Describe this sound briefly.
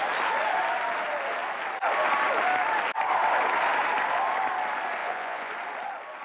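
Studio audience applauding.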